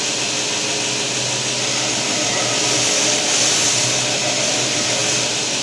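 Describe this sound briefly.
Belt grinder running steadily while a knife handle is held against its abrasive belt and sanded, the grinding rising and falling slightly with each pass. One sharp click comes late on.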